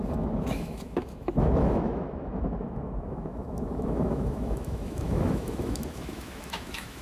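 Thunder rumbling, loudest about one and a half seconds in and rolling away over the next few seconds, with steady rain falling.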